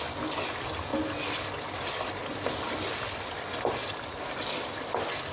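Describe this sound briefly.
Chicken curry bubbling and sizzling in a pot as it is fried in its masala, with a spoon knocking sharply against the pot several times while stirring.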